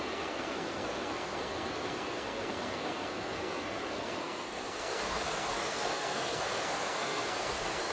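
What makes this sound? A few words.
river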